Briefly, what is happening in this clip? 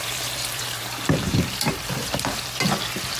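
Sliced onions sizzling in a frying pan with a little water and sauce.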